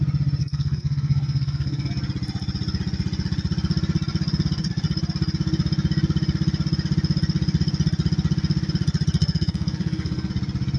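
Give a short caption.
HT10 mini excavator's engine running steadily while the machine digs, its note dipping briefly a few times. There are a couple of sharp knocks along the way.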